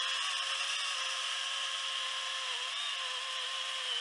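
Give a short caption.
Battery-powered chainsaw running at full speed and cutting across a log, a steady electric whine.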